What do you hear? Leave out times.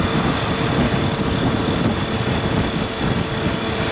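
Triumph Street Triple RS's 765 cc inline-three engine running at a steady cruise of about 50 mph, with wind rushing over the microphone. The level holds steady throughout, with a faint steady whine on top.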